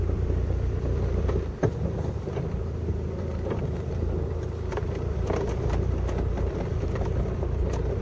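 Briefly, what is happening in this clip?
Land Rover Discovery's engine running as it drives slowly over a rutted, muddy off-road track, with scattered knocks and rattles as it bumps along.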